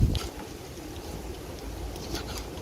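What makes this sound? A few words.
cleaver chopping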